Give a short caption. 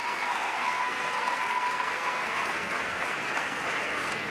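Audience applauding a speaker's arrival at the podium.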